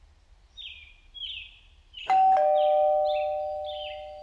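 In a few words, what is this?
doorbell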